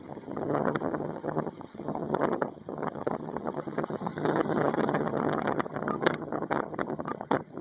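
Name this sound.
wind noise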